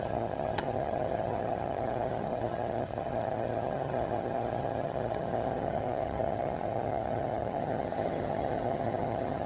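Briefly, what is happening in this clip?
Steady rushing background noise, constant in level.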